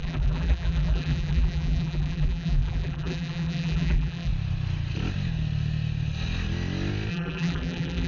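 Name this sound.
motorcycle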